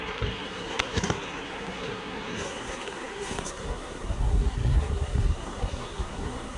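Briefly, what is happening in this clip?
Honeybees buzzing steadily around the open hives, a constant drone.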